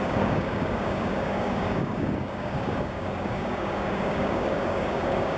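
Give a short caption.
Wind buffeting the microphone over a steady low hum from a large container ship passing close by.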